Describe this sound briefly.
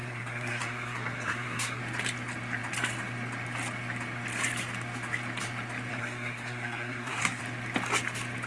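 Top-loading washing machine agitating a load of clothes in water: a steady low motor hum under sloshing and splashing water.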